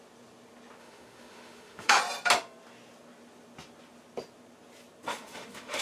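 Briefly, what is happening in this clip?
Kitchenware handled on a countertop: a few light clinks.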